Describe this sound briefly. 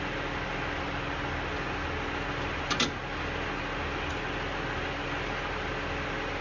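Sharp metal clanks from heavy-truck air-brake shoes being fitted onto the axle's brake assembly.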